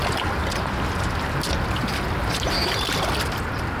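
Lake water sloshing against a concrete seawall over a steady low background noise, with a few faint clicks and a short high chirp just before three seconds in.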